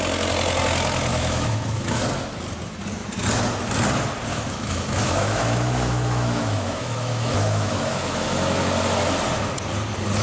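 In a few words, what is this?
car engine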